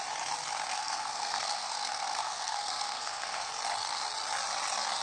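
Small electric motor and plastic gears of a toy radio-controlled car running, a steady buzzing whir.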